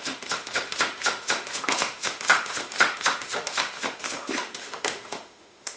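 A tarot deck being shuffled by hand: a rapid run of card clicks, several a second, that stops shortly before the end.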